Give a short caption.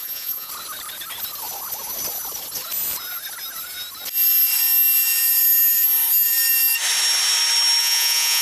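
CNC router spindle running and cutting letters out of MDF, a steady high whine over the cutting noise.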